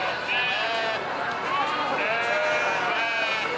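Sheep bleating: two long, high calls, the second longer, over people talking.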